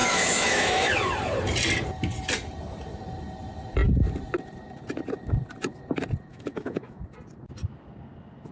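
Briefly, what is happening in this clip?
Table saw cutting a blank of ash.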